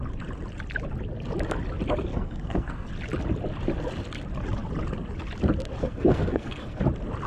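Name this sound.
water splashing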